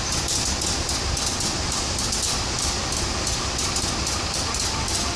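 Electric commuter train running slowly over the station points: a steady low rumble with a quick run of high ticks.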